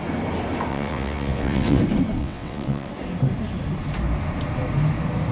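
71-931M Vityaz-Moskva tram heard from aboard as it runs: a steady low rumble from the running gear, with a couple of sharp clicks about four seconds in. A faint high steady tone comes in near the end.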